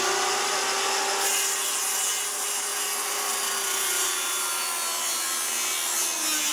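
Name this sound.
circular saw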